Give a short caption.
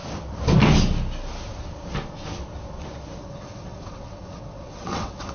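Caterpillar boots stomping on a bedcover laid on the floor: a few thuds.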